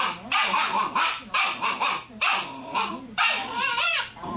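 Siberian husky puppy barking and yapping over and over, about two barks a second, with a longer wavering yelp about three and a half seconds in.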